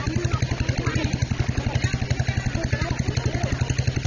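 Small engine running steadily at idle, a fast even beat of about ten pulses a second.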